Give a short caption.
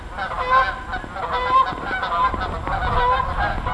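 A flock of geese honking, with many calls overlapping.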